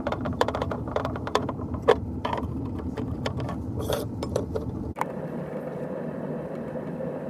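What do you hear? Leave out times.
Small screw bar clamp being handled and tightened on a leather belt.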